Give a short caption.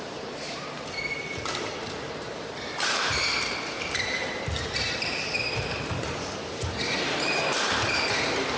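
Badminton doubles rally in a large hall: sharp racket hits on the shuttlecock and short high squeaks of shoes on the court mat.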